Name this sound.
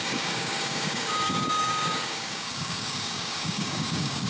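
machine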